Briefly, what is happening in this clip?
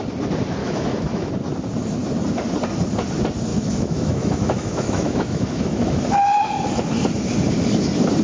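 Steady rumble and clatter of heritage railway carriages running over the track, heard from an open carriage window.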